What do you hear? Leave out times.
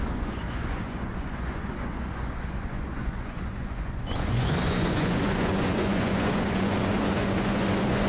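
Wind rushing over an onboard camera on a Plasma 2 electric hotliner glider, loud throughout.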